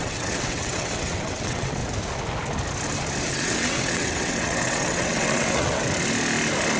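Quad bike (ATV) engine running under load as it drags a beach panel out of the surf on a tow rope. Heavy storm surf makes a steady rushing noise underneath.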